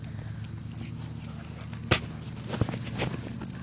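Footsteps on pavement while walking a dog on a leash. There are a few sharp knocks, the loudest just past halfway, over a steady low hum.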